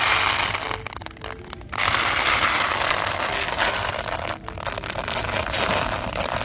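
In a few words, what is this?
grain pouring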